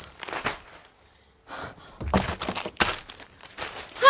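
Crinkling and rustling of plastic food wrappers and packets being pulled out and handled, in several bursts. A short, sharp vocal exclamation comes near the end.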